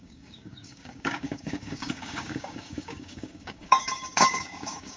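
Small knocks and clinks of metal or glass, with two sharp clinks about four seconds in that ring on briefly.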